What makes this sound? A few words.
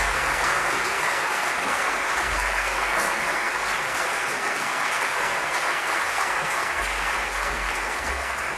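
audience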